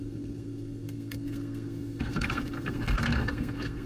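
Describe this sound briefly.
Rustling, clicking and light knocking as thermostat wires are handled and pushed into the terminals of a plastic Honeywell HZ322 zone panel.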